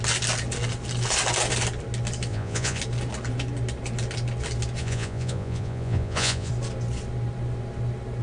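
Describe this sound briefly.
Foil trading-card pack wrappers crinkling and rustling as packs are handled, in short scattered crackles.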